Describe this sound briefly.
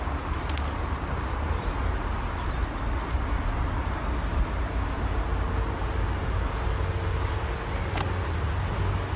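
Steady outdoor background noise with a low rumble, broken by a few faint sharp clicks.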